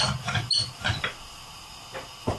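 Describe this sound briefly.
Wooden rolling pin rolling out paratha dough on a wooden worktop.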